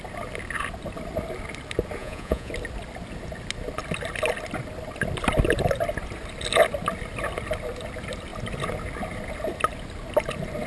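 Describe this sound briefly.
Underwater sound on a free diver's camera: a faint, muffled water wash with a steady low hum, broken by scattered sharp clicks and knocks.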